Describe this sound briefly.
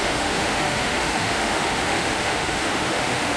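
Heavy rain and rushing floodwater: a steady, dense hiss of water.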